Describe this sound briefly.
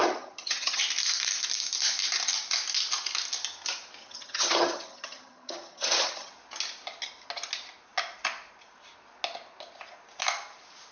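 AA batteries being handled at plastic RC transmitter battery compartments: repeated sharp clicks and knocks as cells are pried out, dropped and handled.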